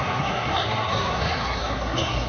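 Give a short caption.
A basketball bouncing on a gym floor during play, with brief squeaks and the steady hubbub of spectators' voices echoing in a large hall.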